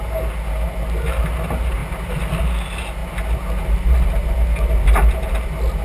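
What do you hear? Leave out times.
Four-wheel-drive vehicle driving over soft sand dunes: a steady low rumble of the engine mixed with wind buffeting the roof-mounted microphone, with a couple of brief knocks as the vehicle jolts.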